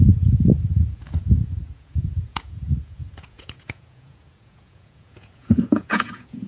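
Low rumbling handling noise close to the microphone, then a few small sharp clicks and a brief rustle about five and a half seconds in, as hands bait a small fishing hook.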